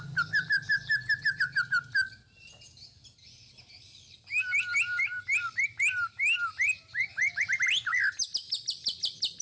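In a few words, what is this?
songbird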